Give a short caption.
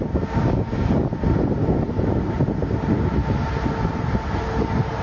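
Wind buffeting the phone's microphone on the open deck of a moving ferry, over the ship's steady low rumble with a faint hum. The sound breaks off sharply and resumes at three points.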